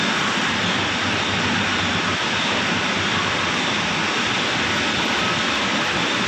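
A loud, steady mechanical rushing noise with a faint low hum beneath it, even and unbroken.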